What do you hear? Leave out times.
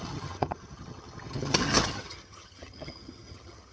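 A single-cylinder 650 dual-sport motorcycle engine revving up in rising pitch as it climbs over loose rock.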